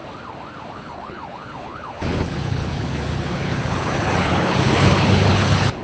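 An emergency vehicle siren sweeping rapidly up and down, about three times a second. A little over one and a half seconds in it cuts abruptly to a loud rushing noise with a low hum under it, which swells and stops suddenly near the end.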